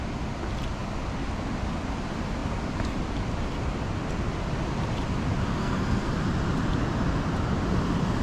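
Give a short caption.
River water rushing over rocky rapids.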